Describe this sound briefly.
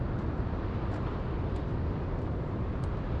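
Steady outdoor rushing noise, heaviest in the low end.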